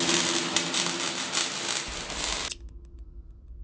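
Dense crackling hiss lasting about two and a half seconds, then cutting off suddenly and leaving a faint low hum.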